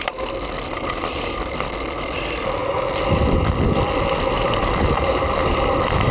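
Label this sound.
wind noise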